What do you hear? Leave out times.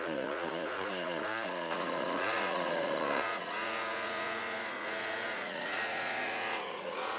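A pair of West Bend 820 single-cylinder two-stroke kart engines running together.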